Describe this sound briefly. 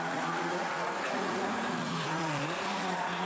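Autocross racing car engines revving hard on a dirt track, the pitch climbing and dropping again and again as the cars accelerate out of corners and lift off, with two engines heard at once at times.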